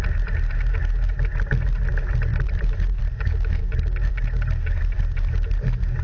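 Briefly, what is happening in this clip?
Smithy combination lathe-mill running, its chuck spinning an aluminium workpiece.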